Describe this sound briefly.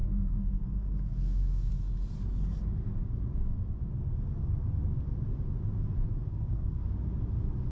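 Steady low rumble of a 2022 DS 4 E-Tense 225 plug-in hybrid on the move, heard from inside the cabin.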